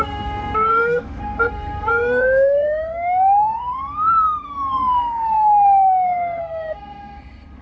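Siren from a passing parade boat sounding one long wail, rising in pitch to a peak about halfway through and falling away, over a steady horn tone; both cut off about six and a half seconds in.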